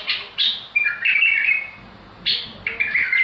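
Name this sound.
bulbul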